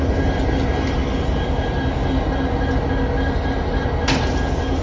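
Diesel locomotive engines idling with a steady low rumble and hum. About four seconds in, a short metallic clack as the side door of the cabless unit is unlatched and swung open.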